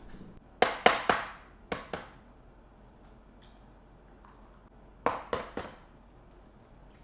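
Eggs being tapped and cracked against the rim of a small stainless steel saucepan. There are two quick runs of sharp taps that ring briefly, about five taps and then three more a few seconds later.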